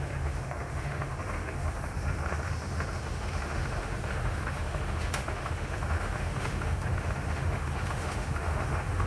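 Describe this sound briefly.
Pot of soup with greens and shrimp at a rolling boil, bubbling steadily.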